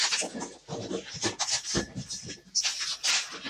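Red 260 latex modelling balloons being twisted and rubbed by hand into loops, giving irregular short rubbery squeaks and creaks, the sharpest about three seconds in.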